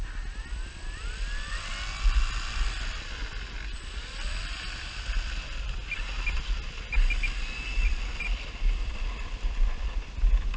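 Electric motor and propeller of a Flex Innovations Cessna 170 RC model plane whining, rising and falling in pitch several times as the throttle is worked, then running more steadily as the plane taxis. A low wind rumble sits on the microphone throughout.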